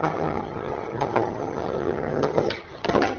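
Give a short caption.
Skateboard wheels rolling over concrete, with several sharp clacks of the board along the way.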